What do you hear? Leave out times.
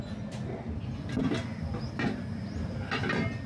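A tyre iron and hammer knock and clink against a steel wheel rim as a tyre is levered off it by hand, with about seven sharp, irregular metallic strikes.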